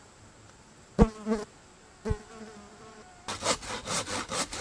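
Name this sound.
hand saw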